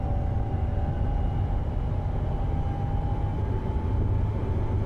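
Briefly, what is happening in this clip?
Semboku 7020-series electric train running, heard from over a motor car's bogie: the traction motors and Hitachi two-level IGBT inverter give a whine that climbs slowly and steadily in pitch as the train gathers speed. Under it runs the rumble of the wheels on the rails, with a few knocks at rail joints.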